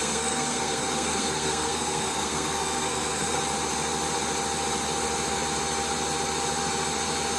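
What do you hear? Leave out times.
Ninja countertop blender whipping raw eggs.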